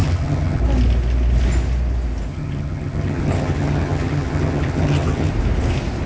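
City bus driving along a street, heard from inside at the front: steady drive and road noise with a deep drone that eases off about two seconds in.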